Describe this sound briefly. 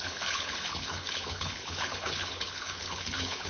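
Bathtub mixer tap running at full flow, water gushing from the spout into a partly filled bath: a steady rush with a low drone beneath it.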